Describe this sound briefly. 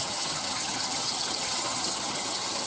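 Steady hiss of bacon sizzling in a frying pan on a portable gas stove, mixed with rain falling.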